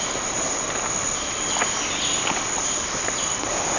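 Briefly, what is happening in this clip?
Rainforest insect chorus: a steady high-pitched drone of insects.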